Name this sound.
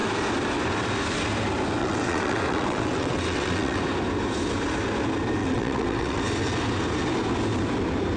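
jet engine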